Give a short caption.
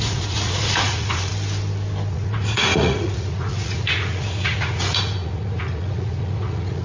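Scattered clinks and scrapes of a metal knife and fork on a ceramic plate.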